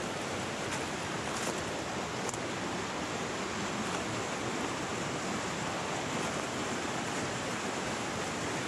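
Mountain creek rushing over rocks: a steady, even roar of fast-flowing water.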